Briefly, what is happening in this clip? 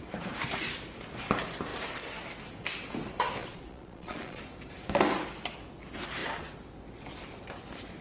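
A large printed vinyl wrap sheet handled on a worktable: irregular rustling and crackling with sliding scrapes as it is smoothed across the surface and lifted, plus a few short sharp knocks.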